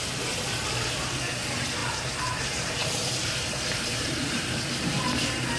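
Kitchen faucet running in a steady stream into a stainless steel sink, water splashing over a flounder being rinsed by hand under it.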